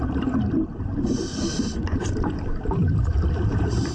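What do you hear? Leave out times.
Underwater ambience as picked up by a diver's camera: a steady low rumble of moving water.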